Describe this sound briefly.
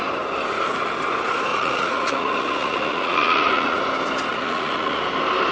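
Steady mechanical drone and whine from a large laden container ship passing close by under its own power, with a faint steady low tone.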